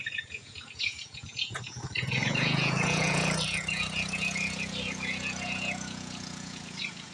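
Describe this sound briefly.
Swiftlets chirping: a dense, continuous stream of rapid high twitters.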